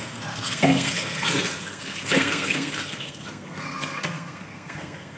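Kitchen tap running into a stainless-steel sink as turmeric-stained hands are rinsed under it, with a few light knocks.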